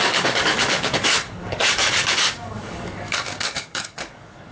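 Sandpaper rubbed back and forth by hand over the edge of a thin wooden model-boat part, sanding it flush. Rapid scratchy strokes in a long run, a short burst about two seconds in, then a few slower strokes before it stops near the end.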